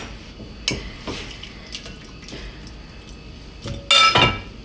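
Kitchenware clinking: a glass bowl and metal pots knocking together, with a knock right at the start, a few light taps, and a louder ringing clink about four seconds in.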